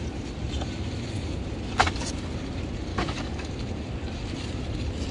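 Mostly quiet, with two light knocks, one about one and a half seconds in and a softer one a second later: empty slatted wooden crates being handled and set down in grass.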